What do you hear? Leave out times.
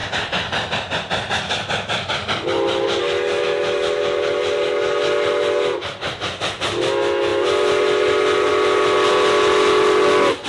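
Cumbres & Toltec K-36 No. 489, a narrow gauge 2-8-2 steam locomotive, working hard with a quick, even exhaust beat.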